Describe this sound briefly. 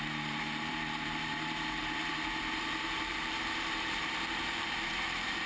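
Spec Racer Ford's engine running at racing speed, heard from on board over wind and road noise.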